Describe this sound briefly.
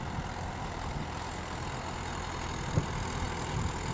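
Mahindra 595 Turbo tractor's diesel engine running steadily as it pulls a leveller through a flooded paddy field.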